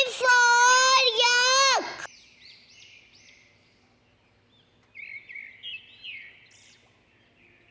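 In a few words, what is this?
voice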